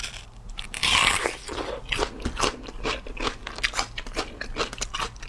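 Close-miked crunching and chewing of a raw red onion being bitten, with a dense run of irregular crisp crackles and a louder crunch about a second in.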